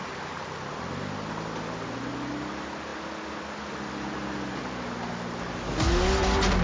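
Solid-axle-swapped Toyota pickup's engine revving up and down under load as it crawls a rocky obstacle, over a steady rush of water. About six seconds in it revs hard and loud, with a burst of noise, before easing back.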